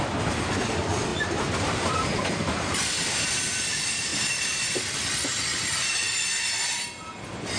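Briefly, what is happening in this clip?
Coal cars of a CSX unit coal train rolling past on a curve, their wheels squealing against the rail in several high, steady tones over the rumble and clatter of the wheels.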